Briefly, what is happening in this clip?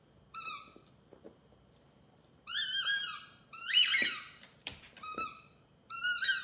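A squeaky rubber duck toy squeaking in irregular bursts as a Newfoundland dog chews and bites it, some squeezes drawn out and some single short squeaks.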